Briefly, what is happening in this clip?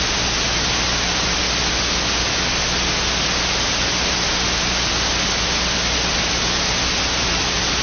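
Steady static hiss with a faint low hum beneath it and no voice coming through. This is the sign of a dropped-out sound feed.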